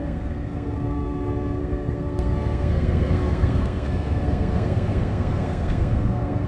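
Harley-Davidson motorcycle running at road speed: a low engine rumble with wind on the microphone, growing louder about two and a half seconds in.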